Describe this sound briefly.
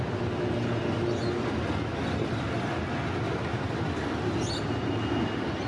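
Intermodal container freight train wagons rolling past at steady speed: an even rumble of steel wheels on rail. A few brief high squeaks sound over it now and then.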